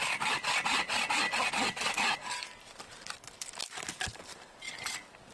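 Hand saw cutting through a fallen log in quick, even back-and-forth strokes, about four or five a second. The sawing stops about two and a half seconds in and is followed by a few sharp clicks.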